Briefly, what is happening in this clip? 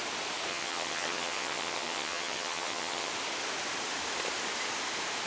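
Steady rush of a fast mountain river running over rocks in whitewater rapids, a constant full hiss with no distinct events.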